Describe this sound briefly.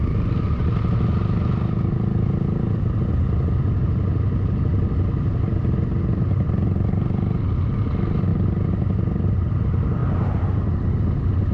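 Motorcycle engines running steadily at cruising speed, with wind and road noise.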